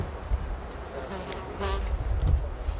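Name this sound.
buzzing drone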